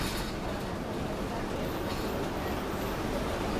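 RTS transit bus heard from inside while under way: steady engine and road rumble, with a few sharp rattling clicks at the very start.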